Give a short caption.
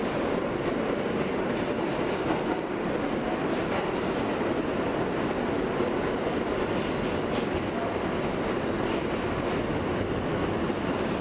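Inside a Kawasaki R143 subway car.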